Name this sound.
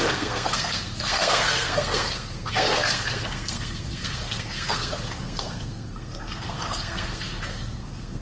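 water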